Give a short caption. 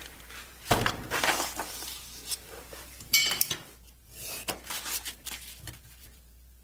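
Paper sheets and a steel ruler handled on a cloth-covered tabletop.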